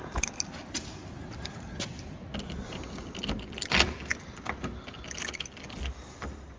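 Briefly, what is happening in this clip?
Keys jangling and clicking in a door lock as a storage-room door is unlocked, with scattered short metallic rattles.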